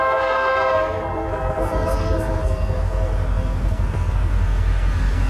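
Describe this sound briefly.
CSX diesel locomotive's air horn sounding long blasts for a grade crossing, each a chord of several tones.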